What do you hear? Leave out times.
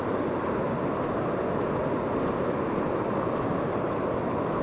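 Steady rushing noise of wind and ocean surf, holding level and unbroken throughout.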